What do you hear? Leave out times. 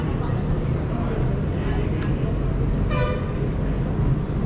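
Steady low rumble of idling engines and road traffic.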